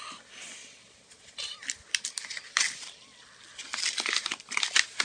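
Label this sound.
crinkling material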